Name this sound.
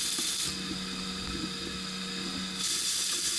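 sandblaster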